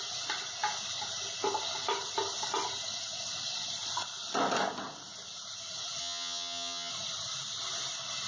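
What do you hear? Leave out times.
A metal spoon knocking and scraping in an aluminium pressure cooker as cooked black beans and meat are tipped out into a pot, a series of sharp clacks.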